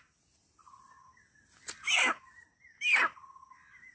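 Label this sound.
chicken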